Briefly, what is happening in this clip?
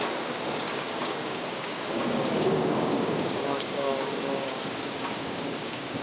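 Heavy rain pouring steadily, with thunder rolling several times.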